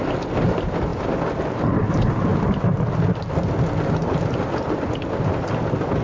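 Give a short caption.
Heavy rain pouring down on and around a car in a thunderstorm, with thunder rumbling.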